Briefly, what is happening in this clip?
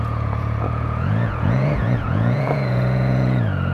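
Motorcycle engine under way, running steadily.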